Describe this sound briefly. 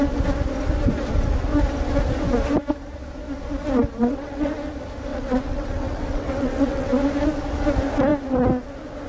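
Honeybees buzzing around an opened wooden hive, a steady hum throughout. Scattered sharp knocks of the wooden frames and hive lid being handled cut through it.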